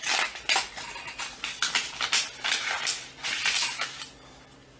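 A paper mail envelope being opened by hand, with irregular rustling and rasping strokes of paper that stop about four seconds in.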